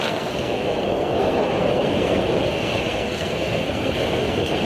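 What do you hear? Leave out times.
Mountain bike rolling over a dirt trail: a steady rush of wind on the microphone and tyre noise that grows louder as the bike gathers speed, with a few light rattles.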